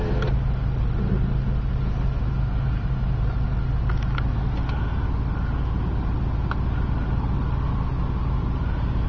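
Steady low rumble of a car running, heard from inside the cabin, with a few faint ticks.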